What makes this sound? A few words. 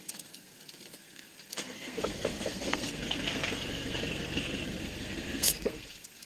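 car engine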